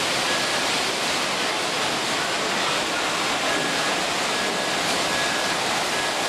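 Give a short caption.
Steady, even wash of background noise in a busy exhibition hall, with model trains running on the layout.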